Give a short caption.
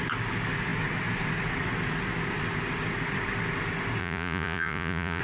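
A steady mechanical hum with one faint steady tone, with a few light clinks from crockery being handled.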